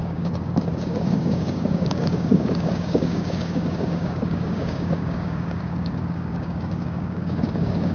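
Horse's hoofbeats and splashing as it canters through a shallow water jump on a cross-country course. Scattered knocks over a steady outdoor hum, with the loudest thuds about two and a half seconds in.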